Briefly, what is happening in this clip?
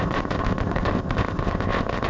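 Loud, steady wind and rolling noise on a bicycle-mounted camera's microphone while riding on a paved path, with many small rattles and knocks throughout.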